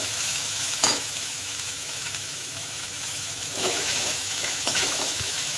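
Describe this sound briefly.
Perforated metal spatula stirring cooked rice in a metal kadai.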